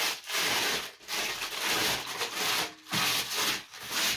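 Baking paper being pressed and smoothed into a metal baking tray by hand, rustling and rubbing in about six uneven strokes.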